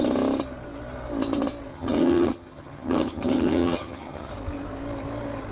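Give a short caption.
Dirt bike engine running along a trail, its revs rising and falling as the throttle is worked, with several short bursts of throttle.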